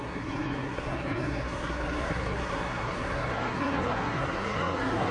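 Diesel engine of an underground mining front loader running steadily. Its engine note shifts partway through, and it grows slightly louder.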